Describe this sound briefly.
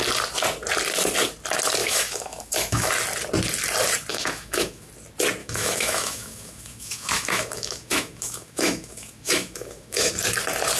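Hands kneading and pressing a large mass of glittery slime with foam beads mixed in.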